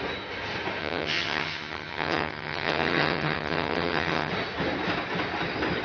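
Mechanical punch presses running, their flywheel-driven rams stamping out flat washers (ring plates) in a dense, continuous clatter of rapid knocks.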